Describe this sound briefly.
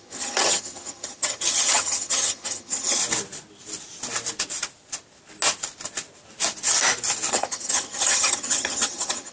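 Card-stock paper rustling and scraping in short, irregular strokes as fingers fold the flaps of a paper box and press the creases flat.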